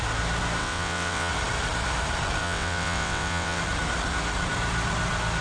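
Car engine running in gear through a freshly rebuilt A8LF2 eight-speed automatic, driving the raised front wheel so it spins freely: a steady whir and hum with a thin high whine over it, heard during a test drive of the rebuilt gearbox.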